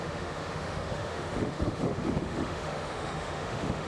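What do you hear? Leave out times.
Wind buffeting the microphone in uneven gusts over the steady low hum of a ship's engine, with a rush of water along the hull.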